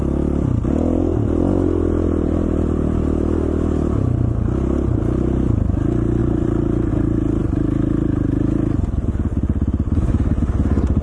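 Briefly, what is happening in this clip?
KTM 450 XC-F dirt bike's single-cylinder four-stroke engine running as it is ridden, the revs rising and falling with the throttle.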